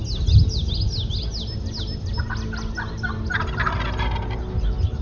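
Wild turkey gobbler gobbling, a rapid rattling call about two and a half seconds in that lasts under two seconds. Before it, a songbird gives a quick run of high descending chirps.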